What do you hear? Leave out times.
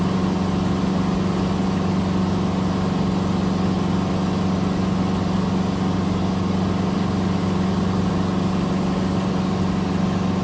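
Cessna 150's Continental O-200 four-cylinder engine and propeller droning steadily in cruise flight, heard from inside the cockpit, with a strong low hum that never changes.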